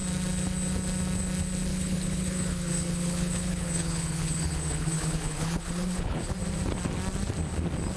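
Quadcopter's electric motors and propellers whirring steadily, heard from the GoPro mounted on the craft. The pitch sags slightly about four seconds in, and the sound turns rougher and less even over the last few seconds.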